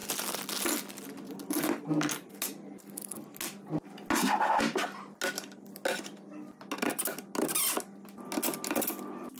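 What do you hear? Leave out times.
Quick, irregular clicks, knocks and scrapes of hands handling drawer parts on a workbench, with a faint steady hum underneath.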